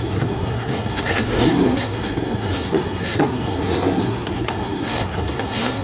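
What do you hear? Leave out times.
A sheet of A4 paper being folded and creased by hand: faint rustling and rubbing, with frequent small crackles and ticks as the folds are pressed.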